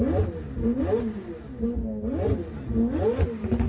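Supercar engine being revved in short throttle blips, about one a second, the pitch rising sharply and falling back each time.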